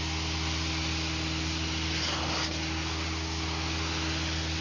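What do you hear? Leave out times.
Carpet-cleaning extractor running: a steady hiss of spray and vacuum over a constant motor hum, broken by a couple of brief dips.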